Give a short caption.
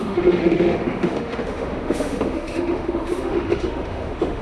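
Concrete mixer truck's diesel engine running steadily as the truck pulls slowly up a drive, with a few short, sharp clicks or hisses over it.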